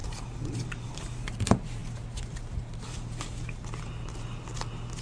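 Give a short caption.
Glossy trading cards being slid and flipped through by hand, one after another.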